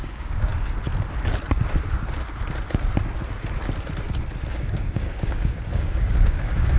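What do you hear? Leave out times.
Mountain bike riding a forest trail, heard from a camera on the bike or rider: wind buffeting the microphone in a heavy low rumble, with rattles and knocks from the tyres and bike going over rough ground.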